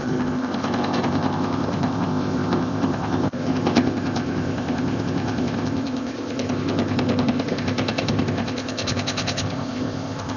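Wood lathe motor running with a steady hum while a turning gouge cuts into a spinning apple wood blank. The gouge is knocking off the high spots of the bowed, out-of-round blank, with a rough cutting noise and fine rapid ticking that grows stronger near the end.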